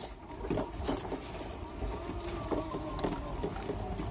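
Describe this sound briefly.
Off-road 4x4 crawling down a rocky, rutted dirt trail, heard from inside the cabin: loose items jangling and clattering, with knocks as the vehicle bumps over rocks, over a low engine and drivetrain rumble.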